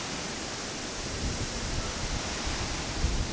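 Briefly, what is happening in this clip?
Typhoon wind rushing steadily through the trees, swelling and easing, with irregular gusts rumbling on the microphone.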